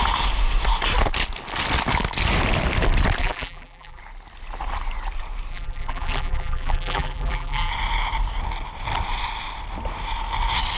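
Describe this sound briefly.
Wind buffeting a camera mounted on a windsurf rig, with water rushing and splashing past the board as it planes through rough, breaking sea.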